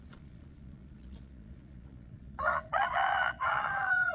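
A rooster crowing once, starting about two and a half seconds in: a cock-a-doodle-doo in several parts, the last note held and falling slightly.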